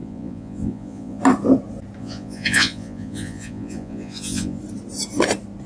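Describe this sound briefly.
A few sharp clicks and pops as a lipstick is worked into sticky clear slime.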